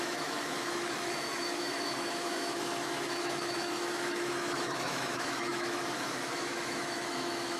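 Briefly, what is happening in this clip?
Hoover Dirt Finder Legacy upright vacuum running over carpet: a steady motor hum with a constant whine.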